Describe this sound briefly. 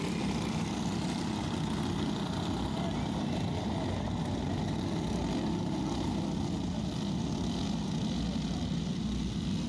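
Small racing-kart engines running together in a race on a dirt speedway, a loud steady drone with no breaks.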